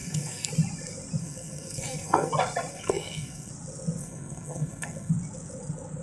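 Chicken pieces sizzling in a wire grill basket over hot charcoal, a steady faint hiss. A few short, louder sounds come about two to three seconds in.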